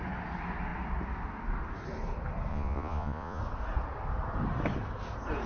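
Steady outdoor background noise with a heavy low rumble throughout, and faint indistinct voices in it.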